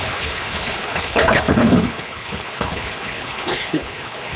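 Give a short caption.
Steady hiss of light drizzle falling on wet ground.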